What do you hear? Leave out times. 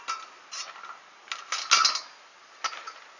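Metal serving spoon scraping and knocking against the inside of an aluminium pressure cooker while scooping out cooked rice: a run of short scrapes and clinks.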